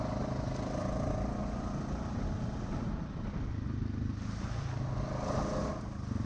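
ATV engine running under throttle while the quad is ridden over rough trail, the revs swelling and easing a few times.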